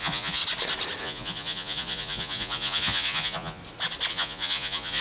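Sandpaper rubbed by hand over the edge of an aluminium bronze coin ring: quick back-and-forth scratching strokes, with a short break about three and a half seconds in.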